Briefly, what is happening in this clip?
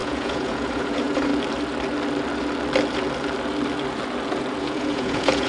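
Steady mechanical whir of a bicycle being ridden on asphalt, with a few sharp clicks and knocks scattered through it.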